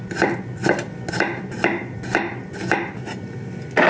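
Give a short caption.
A knife peeling an onion.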